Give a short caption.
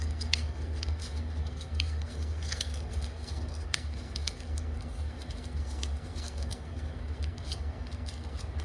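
Coloured origami paper being folded and creased by hand: scattered small crinkles and rustles.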